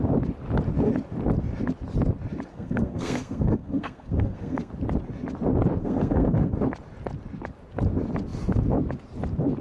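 Two people running side by side, their footfalls thudding in a steady rhythm, with wind buffeting the body-worn recorder's microphone.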